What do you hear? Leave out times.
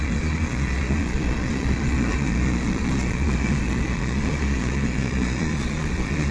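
Freight cars of a mixed freight train rolling past close by: a steady rumble and clatter of steel wheels on the rails.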